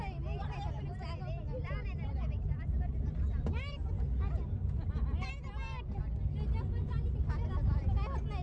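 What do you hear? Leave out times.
Several voices talking and calling out over one another, some high-pitched, over the steady low rumble of a bus's engine and road noise.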